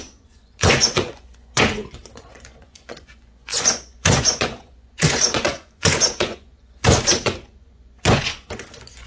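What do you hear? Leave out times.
Redcat SixtyFour RC lowrider hopping, its single servo powered straight from a 2S battery.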